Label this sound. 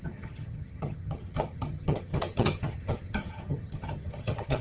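whisk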